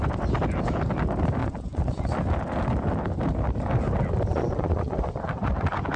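Strong wind buffeting the microphone: a loud, gusty rumble.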